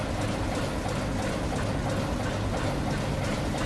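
Railway turntable slowly turning with a steam locomotive aboard: a steady low rumble with a hiss over it.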